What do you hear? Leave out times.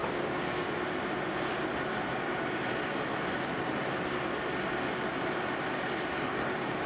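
Fire engines running steadily to pump water up an aerial ladder: an even mechanical drone with a faint constant hum and no change in pitch.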